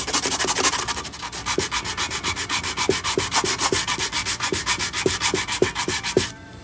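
Sanding block rubbed quickly back and forth by hand on a pine board, about five strokes a second. The sanding stops about six and a half seconds in.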